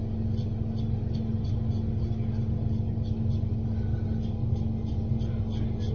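Double-edge safety razor scraping through lathered stubble in quick, short scratchy strokes, several a second, over a steady low hum.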